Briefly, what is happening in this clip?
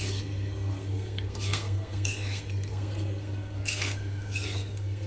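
Metal spoon scraping and clinking against a metal wok as sticky jaggery-coated raw-mango pieces are stirred.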